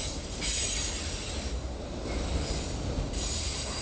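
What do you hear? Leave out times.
Freight train of autorack cars rolling past at close range: a steady low rumble of steel wheels on rail, with a high-pitched wavering squeal from the wheels over it.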